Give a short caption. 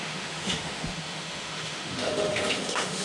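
Kitchen faucet running into a sink as a pot lid is rinsed out, with light clinks and knocks. The water runs harder.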